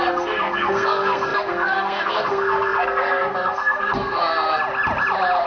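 Emergency vehicle siren on a rapid yelp, its wail falling over and over about five times a second, over steady low tones that change pitch every second or so.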